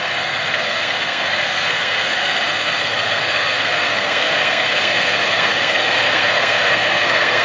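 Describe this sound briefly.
620-horsepower John Deere 9620RX four-track tractor running under load, pulling a 55-foot John Deere 2210 field cultivator through the soil.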